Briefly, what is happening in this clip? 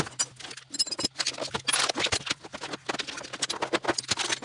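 Loose steel hand tools (ratchets, socket extensions, sockets, pliers) clinking and rattling as they are handled and set into the steel drawers of a US General Series 3 toolbox. The clanks and clicks come often and irregularly, over a steady low hum.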